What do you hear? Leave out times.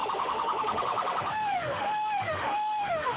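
Competition DJ sound system blasting a siren effect at full volume: first a fast run of rising sweeps.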